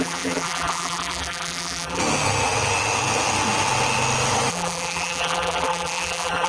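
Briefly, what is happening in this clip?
Electric drill running steadily as it bores string holes through a repaired graphite badminton racket frame, its high whine wavering as the bit bites.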